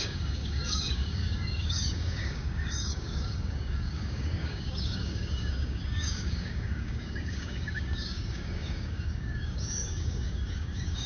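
Wind rumbling on the phone's microphone, with several short bird calls now and then.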